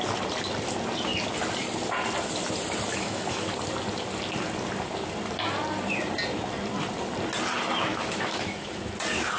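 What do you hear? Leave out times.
A flat metal spatula stirring a simmering, watery meat and potato curry in a metal kadai, with the gravy sizzling and bubbling steadily. The spatula scrapes and knocks against the pan a few times.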